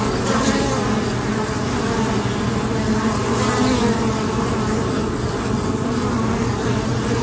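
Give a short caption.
Honeybees buzzing steadily as they fly in and out of a hive entrance.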